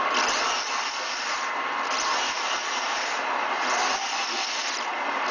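Losi Micro-T RC truck's small electric motor whining as it is driven hard, its high pitch rising and falling several times as the throttle is worked, over a steady gear and tyre noise.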